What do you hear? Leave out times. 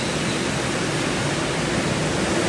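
Several petrol go-kart engines running together on a track, heard as a loud, steady din that echoes around a large indoor hall, with faint engine notes wavering up and down.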